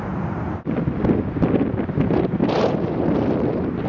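Wind buffeting the microphone: a loud, gusty low rumble that briefly drops out about a second in and then resumes.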